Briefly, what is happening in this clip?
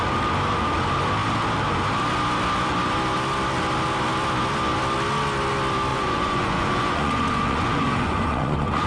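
Onboard sound of a USAC 410 non-wing sprint car's 410-cubic-inch methanol V8 racing on a dirt oval, its pitch rising and falling as the throttle comes off for the corners and back on down the straightaways. A steady high tone runs above the engine.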